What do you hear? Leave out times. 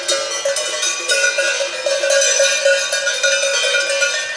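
Several Swiss alpine cowbells clanking irregularly, their strokes overlapping so the ringing never dies away, with many bells of different pitches sounding together.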